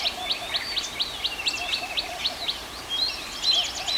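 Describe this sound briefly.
Wild birds singing and calling in a busy chorus of chirps, short trills and whistles.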